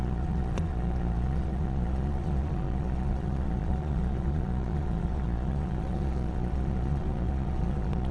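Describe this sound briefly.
Scania K280UB city bus's five-cylinder diesel idling steadily at a stop, heard from inside the cabin.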